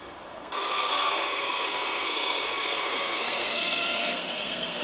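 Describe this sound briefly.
Bench band saw cutting across an ash board: two long cuts, each a steady rasp with a whine from the blade.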